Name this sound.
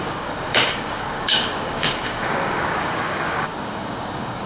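owl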